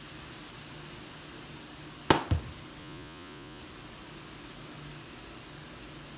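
Ground beef frying in oil in a stainless steel skillet, sizzling with a steady hiss. About two seconds in come two sharp knocks close together.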